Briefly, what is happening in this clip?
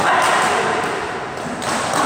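Badminton rackets striking the shuttlecock during a rally.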